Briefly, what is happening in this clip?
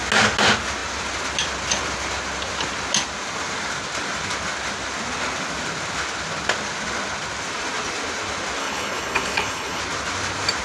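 Corded electric drill boring through a hole in the vise's base plate into the wooden bench top, run in two spells with a short break.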